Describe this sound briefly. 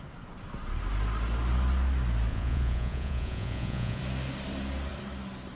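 A minivan drives slowly past at close range.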